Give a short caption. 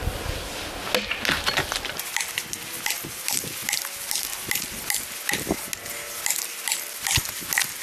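Double-bit Michigan-pattern axe chopping into a log: a quick, even run of sharp knocks as the bit bites into the wood.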